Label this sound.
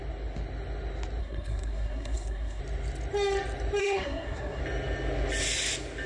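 freight train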